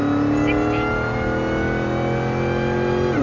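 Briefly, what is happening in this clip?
Supercharged 5.4-litre V8 of a 2001 Ford F-150 SVT Lightning pulling hard at full throttle, heard from inside the cab.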